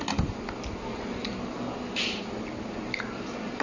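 A few sharp small clicks and a short hiss about one and a half seconds in, over a low steady hum: quiet eating and sipping sounds from a child eating puffed potato crisps and drinking through a metal straw.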